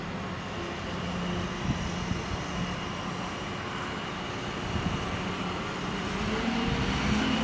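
Diesel engines of a mobile crane and a utility bucket truck running steadily, with a faint steady high whine above them.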